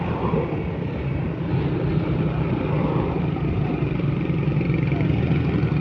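Motorcycle engine running steadily under way, with wind and road noise on the microphone.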